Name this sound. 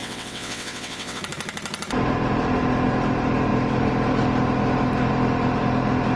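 impact wrench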